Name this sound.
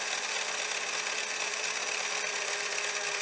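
toy car motor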